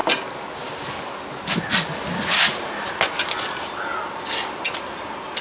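Metal perforated ladle clinking and scraping against a metal cooking pot as thick curry is stirred: a handful of scattered sharp clinks, the loudest about two and a half seconds in.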